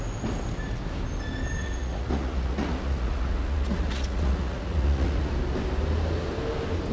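City street ambience: a steady low rumble of traffic, with a vehicle engine note slowly rising and falling from about five seconds in. A few short high chirps sound in the first two seconds.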